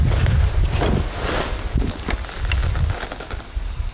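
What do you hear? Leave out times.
Rustling and handling noises, with scattered clicks.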